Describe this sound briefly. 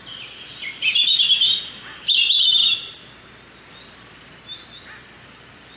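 European robin singing.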